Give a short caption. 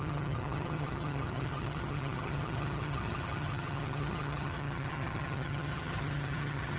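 Heavy diesel engine of large mining machinery running steadily at idle.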